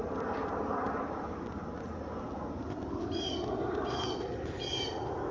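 Steady low rumble of distant traffic, with a bird giving three short calls in quick succession about three and a half seconds in.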